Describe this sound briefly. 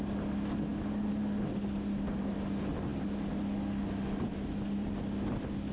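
Outboard motor of a small aluminium jon boat running steadily at speed, with wind buffeting the microphone and water rushing past the hull.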